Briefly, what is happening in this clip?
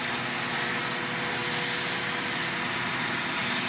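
Claas Jaguar self-propelled forage harvester running steadily under load as it chops standing maize for silage, with a tractor pulling the silage trailer alongside. A steady mechanical drone runs under a dense rushing noise.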